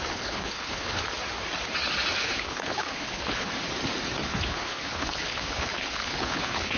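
Steady rain falling, a continuous patter of many small drop impacts, with a brief higher hiss about two seconds in.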